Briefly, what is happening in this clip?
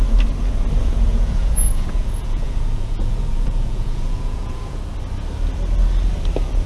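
Cab-interior sound of a Ford Ranger FX4 crawling over a rough dirt trail: a low, steady rumble of its turbocharged 2.3-litre four-cylinder and the tyres, with the engine note rising and falling a little. Scattered short knocks and rattles come as the truck jolts over the ground.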